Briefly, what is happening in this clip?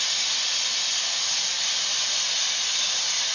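AD60-class Beyer-Garratt steam locomotive 6029 hissing steam.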